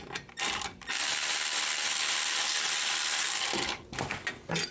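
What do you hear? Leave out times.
Cordless ratchet running, backing out a hub retaining bolt on a Jeep Dana 30 front axle.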